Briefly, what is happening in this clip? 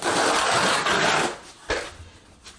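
Steel notched trowel scraping mortar across a plywood subfloor, spreading it and combing it into ridges.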